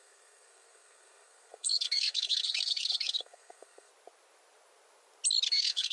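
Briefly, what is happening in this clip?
Balearic warbler singing.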